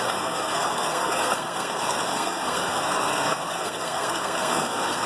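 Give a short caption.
Heavy rain pouring steadily, a dense even hiss of drops.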